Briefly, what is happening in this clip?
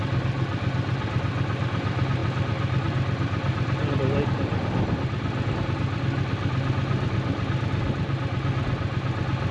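Triumph Bonneville T120's 1200 cc parallel-twin engine idling steadily while the bike waits in slow traffic.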